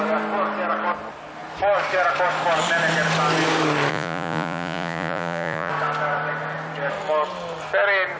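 A rally car's engine held at high revs as it slides past on a gravel stage, its note steady for several seconds and then dropping near the end.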